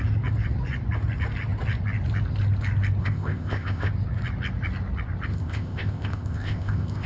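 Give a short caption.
Ducks quacking, many short calls one after another, over a low steady rumble.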